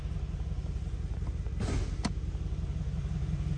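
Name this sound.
car engine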